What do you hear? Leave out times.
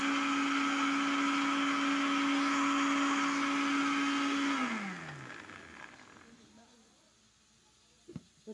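Electric blender grinding roasted peanuts in two runs.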